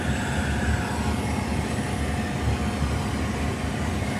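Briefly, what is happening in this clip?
Diesel-powered railroad maintenance-of-way machines running and rolling along the track, a steady low rumble.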